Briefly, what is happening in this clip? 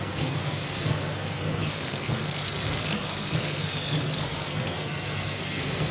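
Steady din of a robotic arc-welding workshop: a constant low hum under an even hiss, with no break.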